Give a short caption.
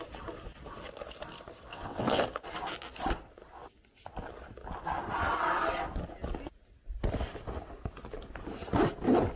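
A small black leather bag being handled: its zipper is pulled open and shut, with scraping and rustling of the leather and light clinks of its metal hardware, coming and going irregularly.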